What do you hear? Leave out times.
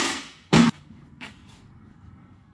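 Aluminium ute tray side being handled and fitted into place by hand: a series of metal knocks and clatters.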